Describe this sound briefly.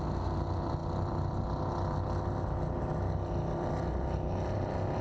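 2002 Formula 292 Fastech powerboat's engines running steadily at high speed, with the rush of the hull across the water.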